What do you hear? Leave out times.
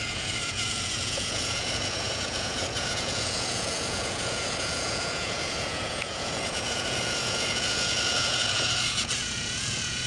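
Battery-powered Trackmaster toy train motor whirring steadily as the engine runs along plastic track.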